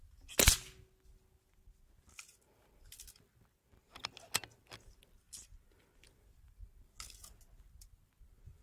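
A single shot from an AF500 PCP air rifle about half a second in, a sharp crack followed by a faint ringing tone. After it come scattered small clicks and knocks as the rifle is handled.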